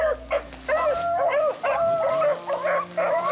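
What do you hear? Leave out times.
A pack of beagles baying on a running rabbit's track, many voices overlapping in a steady, unbroken chorus of bawls and chops.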